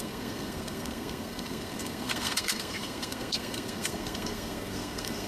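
Small metallic clicks and clinks as a stepper motor and its shaft coupler are handled and seated in an aluminium mounting bracket: two quick clicks near the middle, then one more about a second later, over a steady low room hum.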